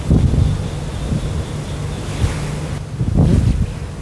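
Wind buffeting the microphone: a steady low rumble with two stronger gusts, one just after the start and one near the end.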